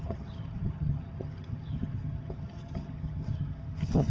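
Footsteps of a person walking, short knocks about two a second over a low background rumble, with one heavier thump about a second in.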